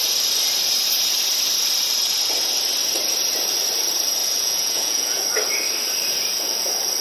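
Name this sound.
insects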